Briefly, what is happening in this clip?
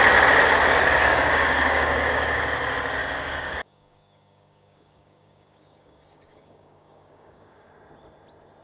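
Diesel railcar's engine running at a station.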